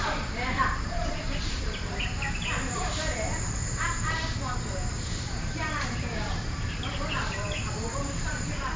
民意里, Hualien City - in the Park
Birdsong, Morning at Park, Many older people are sports and chat
Binaural recordings
Hualien County, Taiwan, August 2014